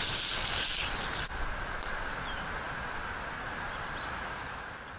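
Food sizzling in a skillet over a campfire, cutting off abruptly about one and a half seconds in. Then a quiet outdoor background with two sharp clicks.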